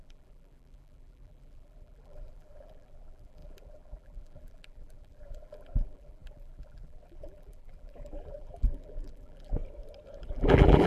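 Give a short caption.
Muffled underwater sound picked up by a camera in a waterproof housing: a dull hush with faint scattered clicks and a faint steady hum.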